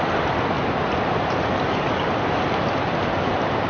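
Steady rush of flowing river water.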